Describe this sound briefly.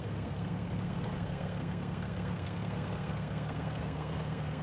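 1956 Ford tractor's four-cylinder engine idling steadily.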